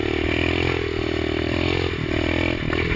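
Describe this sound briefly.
Kawasaki KLX110 pit bike's small single-cylinder four-stroke engine running under way, its pitch rising and falling as the throttle is worked. Scattered sharp knocks come through as the bike rides over rough ground.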